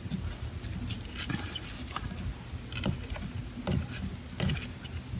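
Fingers picking at and tearing the perforated tear strip of a cardboard album box: faint crackles of card with a few sharper snaps in the second half, the loudest near the end.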